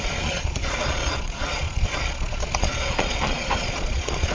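Mountain bike rolling downhill on a grass and dirt trail, heard from a chest-mounted action camera: a steady low rumble of wind and tyres on the ground, with scattered clicks and rattles from the bike.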